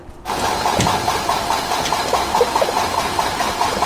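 Hydraulic oil pouring through a funnel into a John Deere combine's hydraulic reservoir, a steady rushing pour with irregular glugs several times a second, starting suddenly about half a second in, with a sharp click about a second in. The reservoir is being refilled after a leaking hydraulic line drained it.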